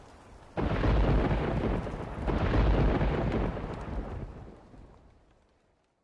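Steady rain, then a sudden loud thunderclap about half a second in and a second roll of thunder a couple of seconds later, both rumbling away until the sound fades out near the end.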